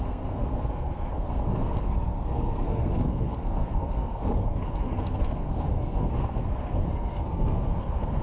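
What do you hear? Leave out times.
Wind buffeting a handlebar-mounted action camera's microphone while a mountain bike rolls along a rough dirt road: a steady low rumble that swells and dips, with a few faint ticks.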